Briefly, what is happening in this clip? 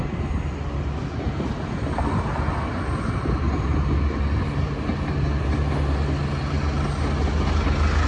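Electric trains running on the station tracks.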